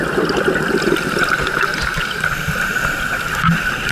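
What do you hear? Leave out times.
Scuba regulator breathing heard underwater.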